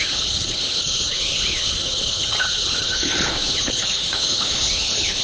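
Steady, high-pitched chorus of insects, with a few faint chirps over it and a light click a little after the middle.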